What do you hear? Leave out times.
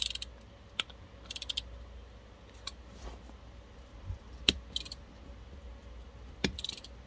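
Irregular sharp clicks and taps of small plastic toy parts being handled and taken apart.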